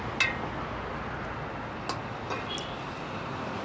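Long metal ladle clinking against a large metal cooking pot while stirring mutton in ghee: one sharp, ringing clink about half a second in, then a few lighter clicks a couple of seconds later, over a steady hiss.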